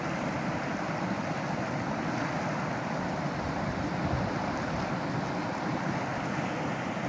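Steady rushing of a fast, shallow river running over rocks and through riffles.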